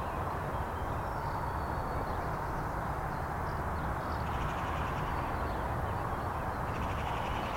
In den Klostergärten, Limburg an der Lahn, Deutschland - Fernes Rauschen A3 und ICE
In den Klostergärten, Sonntag. Im Hintegrund rauscht die A3 und donnert der ICE.